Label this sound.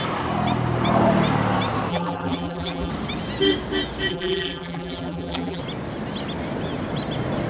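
stilt flock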